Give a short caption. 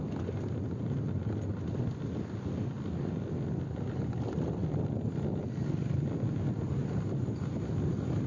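Motorbike traffic on a road: a steady rumble of small motorcycle engines with wind noise on the microphone.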